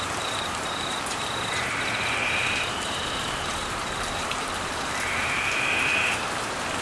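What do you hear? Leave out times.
Steady monsoon rain falling on foliage and grass.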